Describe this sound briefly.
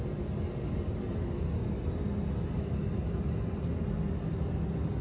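Steady low rumble of a Boeing 777-200 full-motion flight simulator's cockpit, playing simulated aircraft noise on final approach.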